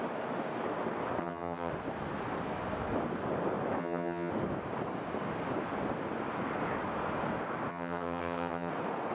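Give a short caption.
Steady drone of a heavy mobile crane's diesel engine running under load as it lifts a truck's shipping container.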